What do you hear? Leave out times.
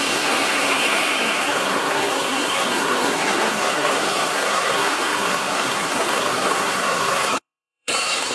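Steady engine and road noise inside a bus.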